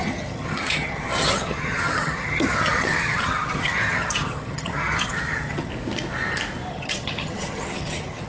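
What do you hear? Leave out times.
Eating by hand from a stainless steel plate: fingers mixing rice and curry, with scattered soft squishes and sharp clicks of fingertips against the plate.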